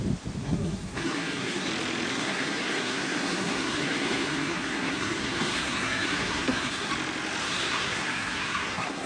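Low buffeting on the microphone, then, after a sudden change about a second in, a farm tractor's engine running steadily as it pulls a trailer past.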